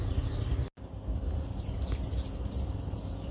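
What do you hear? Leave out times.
Outdoor ambience with small birds chirping.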